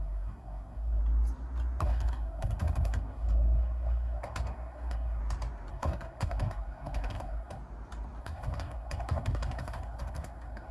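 Typing on a mechanical keyboard: irregular runs of quick key clicks, starting about one and a half seconds in.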